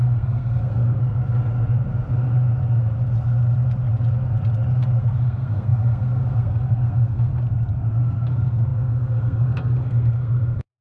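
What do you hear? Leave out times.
Gas burners under a large stew pot running with a steady low rumble.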